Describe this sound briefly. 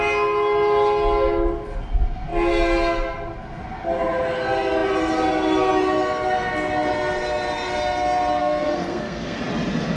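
A train horn sounds long multi-tone blasts.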